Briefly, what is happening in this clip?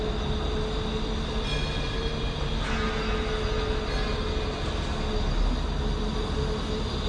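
Steady, unchanging mechanical rumble with a held hum.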